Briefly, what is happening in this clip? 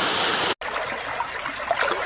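Water running and falling in three sections joined by abrupt cuts. First a heavy pour splashing into a pool with a deep rumble.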